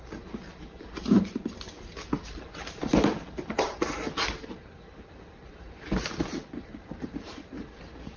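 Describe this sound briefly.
Irregular taps, pats and thumps on a cardboard box as a baby's hands slap at it and a cat's paw bats out through holes cut in it.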